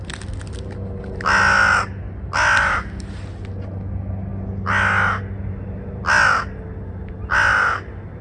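Hooded crows cawing: six harsh caws in three pairs, each pair about a second apart.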